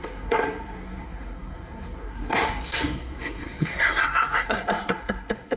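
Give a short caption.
Wooden whack-a-mole cat toy box being played with: a few separate sharp wooden knocks.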